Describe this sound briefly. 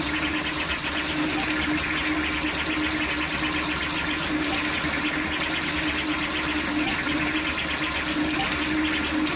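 Large toolchanger 3D printer printing fast: stepper motors whirring through quick, short moves of the print head, with a fluctuating hum, over a steady rush of air from cooling fans.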